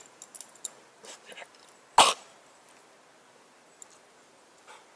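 Cocker spaniel gnawing a wooden log: faint crunches and clicks, then a single short, loud cough-like burst about two seconds in.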